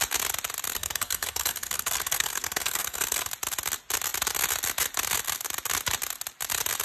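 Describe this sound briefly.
Jupiter 'Apollo' Italian fountain firework burning, a hissing spray of sparks.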